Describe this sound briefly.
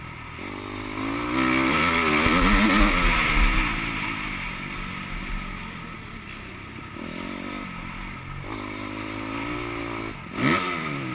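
MX2 motocross bike engine ridden hard, revving up and down as the rider opens and closes the throttle and shifts gears.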